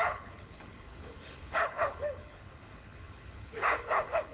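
White cockatoo imitating a dog's bark: one short bark, then two quick runs of three barks.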